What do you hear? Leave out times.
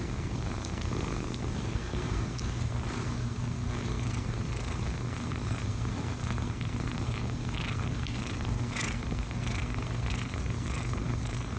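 Young ginger kittens purring steadily while being stroked, a low even rumble.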